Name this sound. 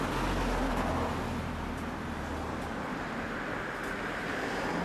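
vehicle engine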